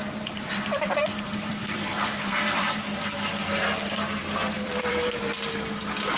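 A hobby knife scratches and clicks as it cuts through the sticker on a foam model-plane wing, over a steady low hum. Near the end come a few sharper clicks as tools are handled on a glass tabletop.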